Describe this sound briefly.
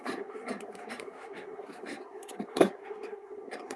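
Small plastic construction-toy pieces being handled and pressed together: faint scattered clicks and scrapes.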